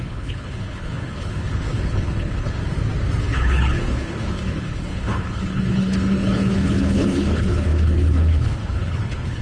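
Road traffic going past: a steady low engine rumble, a brief horn toot about three and a half seconds in, and a vehicle engine that swells and passes close near the end.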